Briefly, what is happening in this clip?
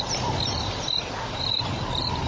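Outdoor wildlife chorus.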